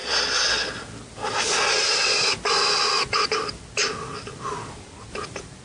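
A man breathing out heavily close to the microphone: two long breaths, the second louder and longer, with a few soft clicks near the middle.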